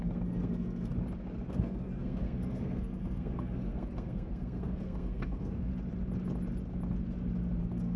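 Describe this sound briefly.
4x4 driving along a rough gravel track: a steady engine drone under the noise of tyres on loose stones.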